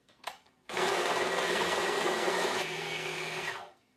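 Food processor motor switched on about a second in, running steadily while blending a thick filling of apples, dates, walnuts and soaked chia seeds, then cut off just before the end.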